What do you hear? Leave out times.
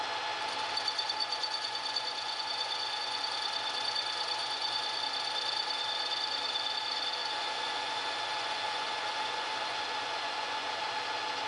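A dozen or so sharp metallic knocks with short ringing tails as an aluminium gear blank is set and clamped in the lathe chuck.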